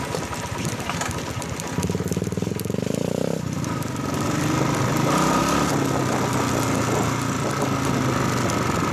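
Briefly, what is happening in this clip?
Motorcycle engine running loud while riding a rough dirt trail.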